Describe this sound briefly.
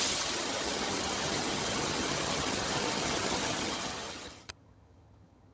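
Heavy monsoon rain pouring down in a steady hiss.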